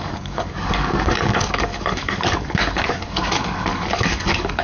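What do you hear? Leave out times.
Hands handling paper sheets and a clear plastic compartment parts box: irregular light clicks and paper rustling.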